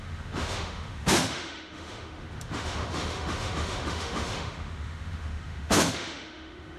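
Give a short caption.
A 1944 Tula-made Nagant M1895 revolver firing 7.62×38mmR rounds slowly and one at a time.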